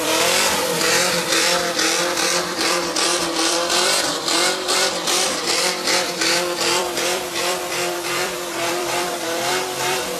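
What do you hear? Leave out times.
Chevrolet Chevelle's engine held at high revs in a burnout, its note wavering slightly while the rear tyres spin.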